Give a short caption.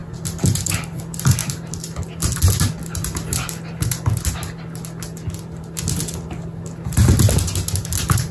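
A Jack Russell Terrier puppy's claws clicking and scrabbling on a wooden floor in quick flurries as it chases and pounces on a wand toy, with quieter pauses between the bursts of play.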